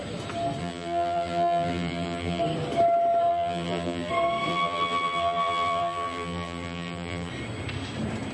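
Narrow-gauge railway locomotive running, sounding a long whistle note through the first two thirds, with a second, higher note joining about halfway. A run of sharp clicks comes near the end.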